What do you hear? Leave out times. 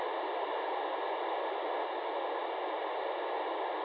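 Radio receiver hiss with the squelch open, listening for the SO-50 amateur satellite's downlink during its pass, with no voices coming through. The hiss is steady and narrow, like a small radio speaker.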